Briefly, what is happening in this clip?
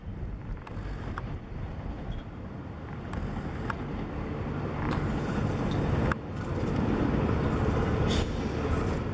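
Vintage 1920s BMT subway train running on elevated track, growing louder as it approaches and passes close by with a steady rumble of wheels on rail.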